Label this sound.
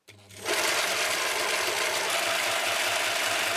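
scroll saw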